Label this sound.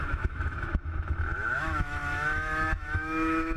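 ATV engine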